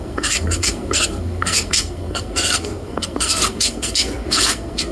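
Marker pen writing on notebook paper: a quick run of short, faint scratching strokes as characters are written by hand.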